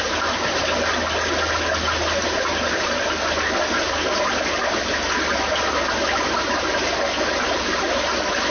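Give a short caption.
Aquarium filter running with air bubbling through the water: a steady, even bubbling and rushing noise.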